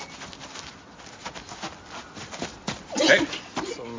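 Feet stepping and shuffling quickly on a grass lawn as two players dodge each other in a footwork drill, a run of soft irregular footfalls, with a short vocal sound about three seconds in.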